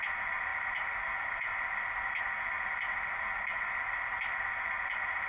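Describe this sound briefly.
Class 26 diesel start-up sound from a model locomotive's DCC sound decoder, played through its small speaker.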